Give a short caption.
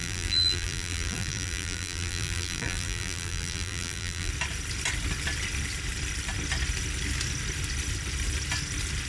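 Egg-coated bread frying in a pan with a steady sizzle, and a few short scrapes and taps of a plastic spatula against the pan as the bread is pressed and folded.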